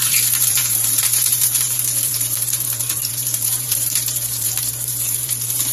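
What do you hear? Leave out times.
Chicken kabab patties shallow-frying in oil in a frying pan, with a steady sizzle and crackle over a steady low hum.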